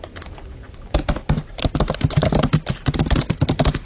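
Typing on a computer keyboard: a quick, uneven run of key clicks starting about a second in.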